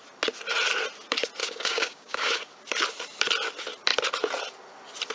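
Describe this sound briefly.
Trowel scraping and knocking against a plastic bucket of wet cement patch.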